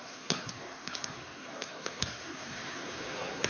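Volleyball struck by players' hands and forearms during a rally: three sharp slaps of the ball, roughly a second and a half apart, over faint voices.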